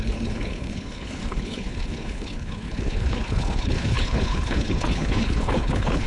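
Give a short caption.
Mountain bike rolling along dirt singletrack, with wind buffeting the camera microphone as a steady low rumble, tyre noise on the dirt and frequent small clicks and rattles from the bike.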